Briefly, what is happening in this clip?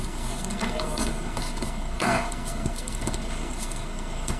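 A few sharp plastic clicks and taps as the Samsung Galaxy S10+ antenna module, the plastic cover carrying the wireless-charging coil, is pressed and seated onto the phone's frame.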